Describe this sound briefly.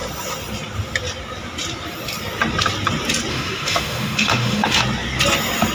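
Plastic hose-adapter cap being fitted onto a plastic water bottle by hand: scattered light clicks and taps of plastic on plastic.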